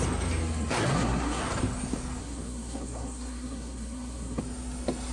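Aftermath of a train striking a truck at a level crossing: a brief loud crash about half a second in, then a steady low vehicle rumble with a faint steady hum and a few scattered sharp clicks.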